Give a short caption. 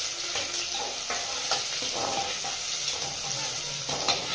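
Sliced onions sizzling in hot oil in an aluminium pressure cooker, stirred with a metal ladle that scrapes against the pot.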